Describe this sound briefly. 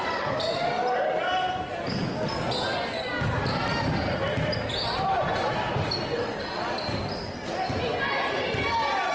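A basketball bouncing on a hardwood gym floor as it is dribbled, with voices calling out throughout, echoing in a large gym.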